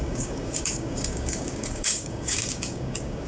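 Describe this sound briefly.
Thin plastic opening card being slid along the edge of a heated phone screen to cut the adhesive.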